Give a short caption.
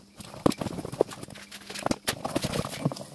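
Irregular clicks, knocks and rustling of hands working through an ATV's wiring harness, handling plastic connectors and wires.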